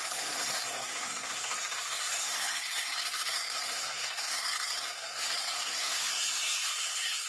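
Wood lathe turning a large wooden bowl while a hand-held turning tool cuts into the spinning wood, a loud steady scraping noise that eases off near the end.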